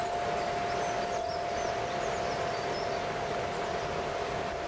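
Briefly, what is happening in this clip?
Water running over a stepped rock cascade, a faint even rush.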